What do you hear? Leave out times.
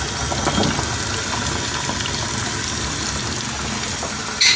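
Water simmering in a saucepan, with a glass candle jar held in it to melt down the old wax: a low, steady bubbling.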